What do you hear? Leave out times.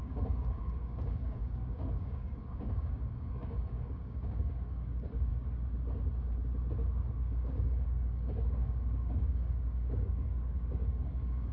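Tokaido Shinkansen train running at speed, heard from inside the passenger cabin: a steady low rumble.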